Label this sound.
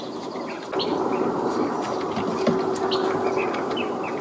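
bird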